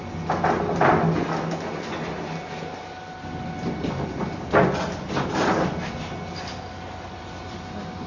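Wheels of a dolly and casters rumbling across the floor as a heavy metal frame and a wooden workbench are rolled about, with a few short men's calls about half a second in and again around four and a half seconds in.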